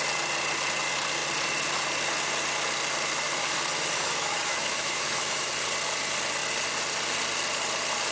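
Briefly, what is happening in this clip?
Engine of a ditch-digging machine running steadily at a constant speed, with a steady high whine over a low hum.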